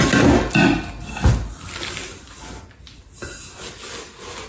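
Knocks and clunks of kitchen vessels being handled and unpacked, several in the first second and a half, then quieter handling sounds.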